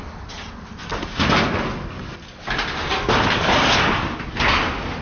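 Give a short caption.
Corrugated sheet-metal enclosure being lifted, tipped over and walked away: several surges of metal rattling and scraping.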